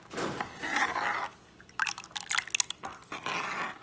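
Metal ladle stirring thin, watery curry gravy in a pan: a few swishing, sloshing strokes about a second each, with light clinks of the ladle against the pan around two seconds in.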